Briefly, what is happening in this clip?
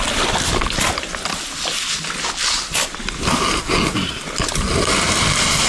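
Footsteps squelching through deep wet mud in waders, with a few scattered sharp knocks as timber poles are handled.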